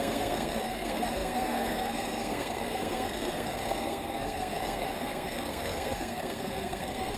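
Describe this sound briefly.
Steady scraping and rattling of a low sled gliding over packed snow as it is towed up a T-bar lift.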